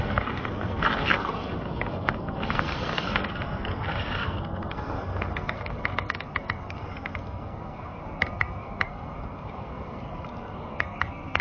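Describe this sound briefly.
River current gurgling and sloshing around a wading angler.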